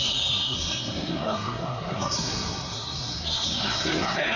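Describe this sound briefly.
A basketball bouncing repeatedly on a hardwood gym floor as players dribble up the court, with players' voices calling out, echoing in a large hall.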